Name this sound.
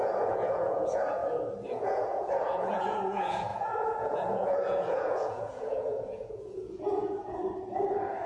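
dogs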